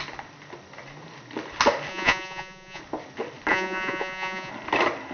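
Packaging on a DVD box set being cut open with a knife and pulled apart: two sharp clicks about two seconds in, then short bursts of rustling packaging.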